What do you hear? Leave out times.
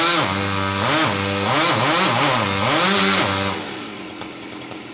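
Chainsaw cutting into a standing tree trunk, its engine revving up and down as the chain bites.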